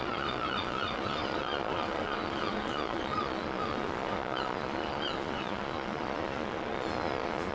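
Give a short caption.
A flock of birds calling, many short calls in quick succession over a steady low hum.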